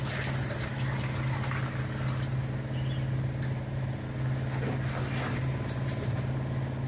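A motor running with a steady low hum, joined by a few faint knocks.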